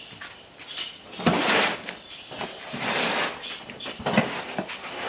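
Footsteps on a concrete floor and a large cardboard box being grabbed and shifted, with scattered knocks and two longer rustling scrapes.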